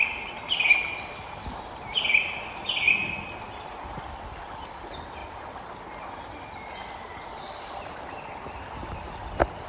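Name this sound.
bird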